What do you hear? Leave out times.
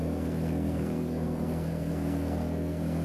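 A boat's motor runs steadily at an even cruising speed, a constant low hum with no change in pitch.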